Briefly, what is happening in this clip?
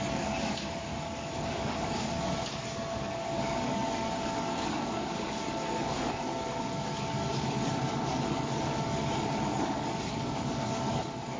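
Machinery of a concrete mixer pump set-up running steadily: a continuous engine drone with two steady, high whining tones over it, and a few faint knocks.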